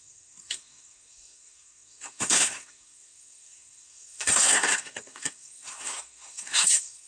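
A short-handled hand hoe striking and scraping into hard-packed earth and stones in a pit. There are about five sharp knocks at irregular gaps of one to two seconds, some trailing off in a gritty scrape.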